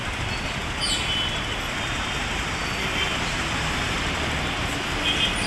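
Steady traffic noise at a busy city intersection: engines and tyres of cars, buses and trucks, with a heavy dump truck pulling across. Brief high chirps come about half a second in and near the end.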